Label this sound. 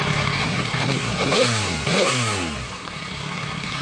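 motorcycle engine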